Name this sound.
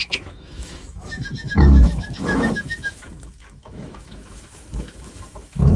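piglet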